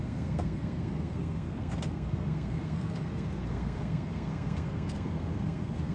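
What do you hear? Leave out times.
Airliner cabin noise in flight: a steady low rumble with an even hum, with a few light clicks.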